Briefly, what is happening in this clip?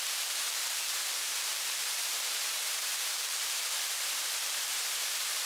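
Waterfall pouring over rock ledges into a shallow pool: a loud, steady, even rushing hiss, bright and with almost no low rumble.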